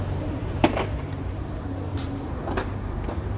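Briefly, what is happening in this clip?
Busy city-street traffic with a steady low engine drone.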